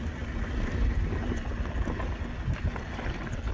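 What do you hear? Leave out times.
Mountain bike descending a rough dirt trail at speed: wind buffeting the action camera's microphone over a constant rumble of tyres on dirt and rocks, with frequent rattles and knocks from the bike's chain, frame and suspension.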